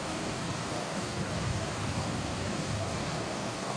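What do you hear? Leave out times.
Small mountain waterfall rushing steadily into a plunge pool.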